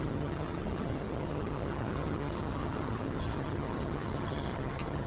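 Steady rumble of sea surf on rocks mixed with wind buffeting the microphone, with a few faint clicks over it in the second half.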